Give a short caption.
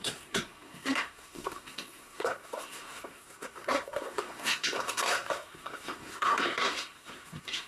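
Irregular metallic clinks, clicks and rattles of hand tools being handled: a bench vise's sliding metal handle and a folding saw being taken from its clear plastic case and opened.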